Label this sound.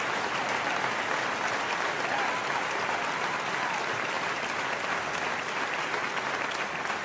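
applause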